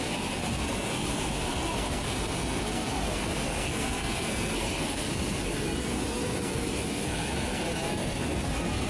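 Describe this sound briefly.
Steady noise of ocean surf, waves breaking on a sandy beach.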